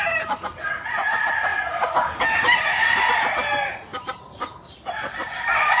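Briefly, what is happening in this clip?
Gamecocks crowing over one another with clucking, a near-constant din of overlapping calls from many birds. It drops out for a moment a few times.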